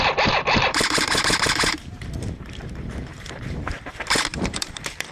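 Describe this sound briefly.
Airsoft rifles firing on full auto.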